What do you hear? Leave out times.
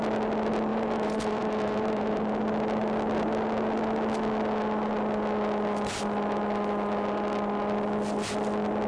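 RC model Spitfire's engine running steadily in flight, a constant drone whose pitch drifts only slightly, with a few brief sharp clicks.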